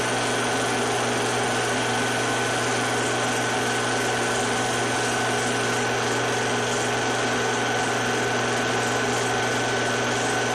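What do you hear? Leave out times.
Steady, loud motor whir with a constant high-pitched tone, unchanging throughout; nothing from the wrestling itself is heard.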